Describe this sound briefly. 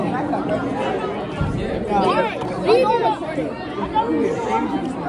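Indistinct chatter of several teenagers' voices in a large hall, with no clear words.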